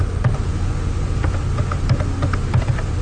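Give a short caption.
Computer keyboard keys tapped as digits are typed, a scatter of irregular sharp clicks over a low steady hum.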